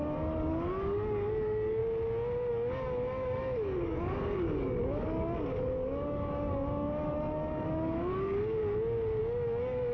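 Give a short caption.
A 600cc micro sprint car's motorcycle engine at racing speed, heard onboard.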